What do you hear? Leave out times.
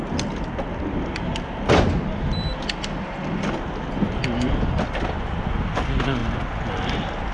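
Wind buffeting the microphone of a bicycle-mounted action camera as the bike rides along a street, with tyre noise and scattered clicks and rattles from the bike.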